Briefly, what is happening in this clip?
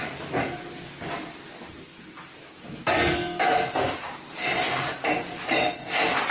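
Metal clattering and rapid tapping, in repeated short bursts, as metal parts and tools are handled.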